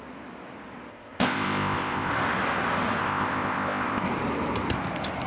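Steady road traffic noise, the rush of passing vehicles, cutting in abruptly about one and a half seconds in over a quieter background hiss.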